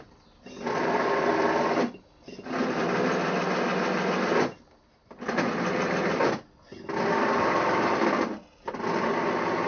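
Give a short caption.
Small Cheddar Models steam plant in a model paddle steamer running fast with a rapid mechanical clatter.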